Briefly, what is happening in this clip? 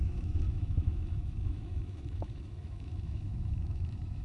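Wind rumbling on the microphone of a camera in a high-altitude balloon's payload. It is a steady low rumble that swells and eases.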